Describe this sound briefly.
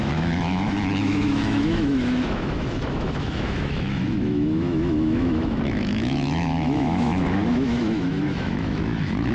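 Two-stroke dirt bike engine racing hard on a dirt trail.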